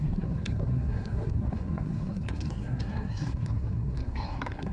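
Eating sounds: chewing and lip smacking, with scattered light clicks of spoons against ceramic bowls, over a steady low rumble.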